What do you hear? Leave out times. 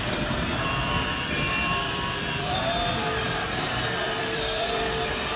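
Battery-powered toy train running around a plastic track, its small motor whirring and its wheels clattering steadily.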